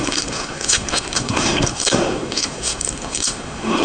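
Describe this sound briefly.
Straight-bladed craft knife scraping and carving a thin surface layer out of a strip of Styrodur extruded polystyrene foam.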